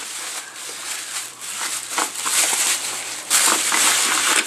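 Plastic bubble wrap crinkling and rustling as hands handle it and pull it open, with a few sharp crackles, growing louder and busier about three and a half seconds in.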